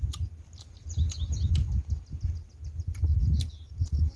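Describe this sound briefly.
A person chewing and crunching crispy fried field mouse.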